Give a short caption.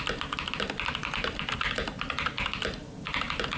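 Continuous typing on a KBD67 Lite mechanical keyboard fitted with lubed Bolsa Supply Corsa tactile switches (nylon housing, POM stem), an FR4 plate and PBT keycaps: a dense run of key clacks.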